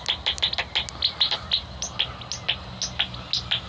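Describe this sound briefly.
Pipistrelle bat echolocation calls made audible by a Magenta heterodyne bat detector.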